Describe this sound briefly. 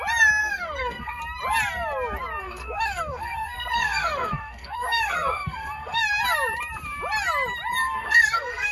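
Newborn Jindo puppies crying: many high, whining squeals overlapping from several pups at once, each call arching up and falling away in pitch.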